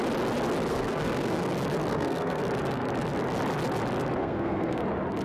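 Rocket motor of a ballistic missile lifting off from its silo: a loud, steady, rushing roar.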